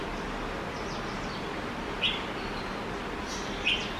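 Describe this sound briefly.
Birds chirping: a few brief, high chirps scattered through, over a steady background noise.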